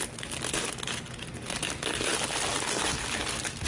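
Clear plastic shrink-wrap crinkling and tearing in irregular crackles as it is cut with scissors and pulled off a box.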